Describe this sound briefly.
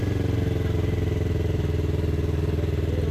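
Yamaha sport bike's engine running under the rider at low speed.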